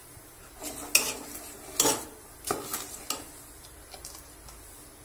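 A steel ladle stirring liquid in a stainless steel pot, clinking against the pot several times. The loudest clink comes about two seconds in.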